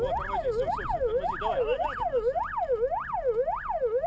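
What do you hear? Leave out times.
Police car siren yelping.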